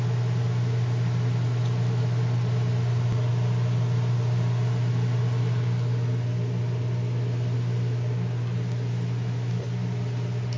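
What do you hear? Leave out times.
Loud, steady low hum of commercial kitchen equipment.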